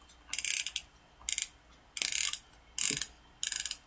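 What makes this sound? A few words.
clothes iron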